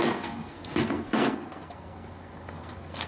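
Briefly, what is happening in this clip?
A scrap microwave oven being handled on concrete: irregular knocks and rattles from its loose casing and parts.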